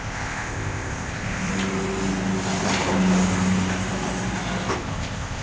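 Komatsu PC78US mini excavator's diesel engine running, rising in pitch and loudness about three seconds in as it works the boom and bucket under hydraulic load. A few sharp knocks as soil and stones drop into the dump truck's steel bed.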